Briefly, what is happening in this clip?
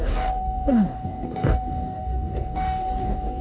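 Steady low hum inside a car cabin, with clothing rustling as a jacket is pulled off.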